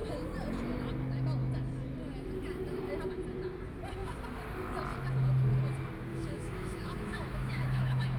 Taipei - anti–nuclear
anti–nuclear power, in front of the Plaza, Broadcast sound and traffic noise, Sony PCM D50 + Soundman OKM II